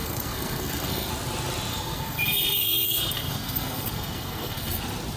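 Steady street-traffic rumble with a vehicle horn honking once, for just under a second, about two seconds in.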